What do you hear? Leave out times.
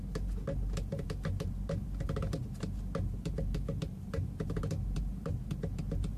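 Fingers drumming on a plastic milk bottle as a hand drum: quick, rhythmic taps and slaps kept up without a break, over a steady low rumble.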